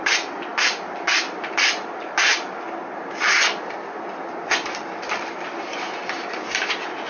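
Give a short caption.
A freshly sharpened D2 steel knife blade slicing through a sheet of catalogue paper, testing the edge.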